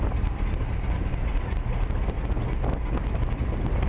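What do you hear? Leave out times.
Wind buffeting the camera microphone: a loud, steady, fluctuating low rumble with no clear pitch.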